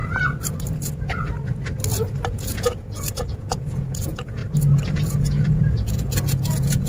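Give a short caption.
Peeled garlic cloves and shallots being dropped by hand into a plastic blender jar: a scattered run of small clicks and taps over a low steady hum.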